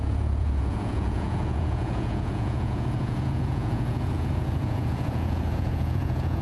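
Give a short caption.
V/Line N-class diesel-electric locomotive pulling away from a standstill with a passenger train.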